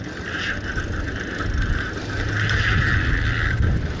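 A bicycle rolling over concrete pavement, with steady riding noise and a few light mechanical clicks from the drivetrain.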